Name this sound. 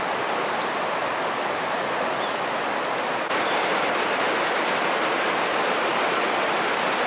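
river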